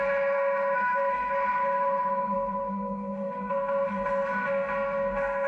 구륭사 절에서...우연히, 스님은 종을 연주 하는 것이 들였다...by chance I was present when a monk intoned the small hanging bell within the temple at Gooreung-sa...